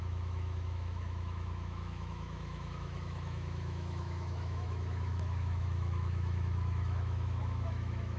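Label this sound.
car engine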